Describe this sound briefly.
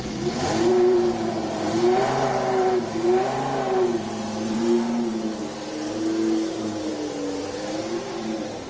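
2015 Lamborghini Huracán Super Trofeo's 5.2-litre naturally aspirated V10 idling and being blipped in quick runs of short rev blips, dropping back to idle in between.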